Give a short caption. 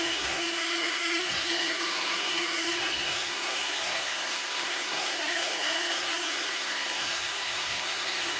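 iRobot Roomba 650 robot vacuum cleaner running on a tiled floor: the steady whirr and whine of its vacuum motor and brushes.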